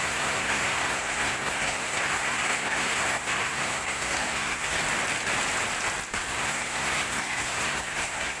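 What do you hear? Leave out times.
Heavy rain falling steadily.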